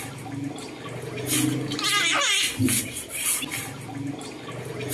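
Red-breasted parakeet calling in mimicked human speech, the way its owner calls the dog: a warbling run of calls with quick wavering pitch and falling glides from about a second and a half to three seconds in.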